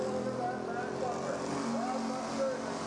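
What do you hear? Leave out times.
Thunder car stock-car engines running hard around a paved oval, a steady drone with voices talking over it.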